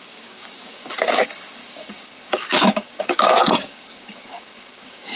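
Soft handling noises: about four brief rustles and clicks as a metal video-head disc is lifted out of its plastic case and handled over paper.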